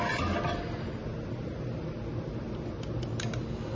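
Thick cheese sauce being spread across the bottom of a glass casserole dish: soft handling noise with a light knock about half a second in, then quiet, with a couple of faint clicks near the end.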